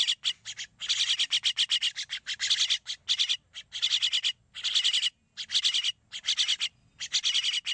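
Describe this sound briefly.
Young crested mynas giving loud begging calls, repeated in short bursts one after another with only brief pauses.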